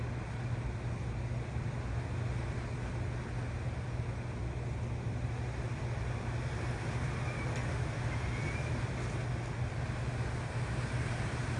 Soundscapes > Urban
windy ambience loop
recorded on an iphone 13 by me occasionally creaking and leaves can be heard
loop, outdoors, wind